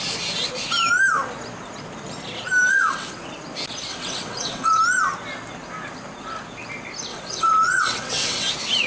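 Asian koel calling: a single loud note that rises and then drops sharply, repeated five times with irregular gaps of about two to three seconds. Fainter, very high chirps from other birds sound in between.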